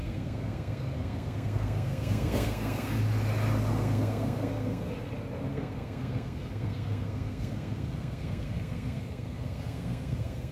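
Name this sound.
hum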